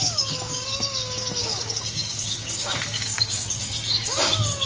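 Kitten meowing: two long, drawn-out meows falling in pitch, the second starting near the end.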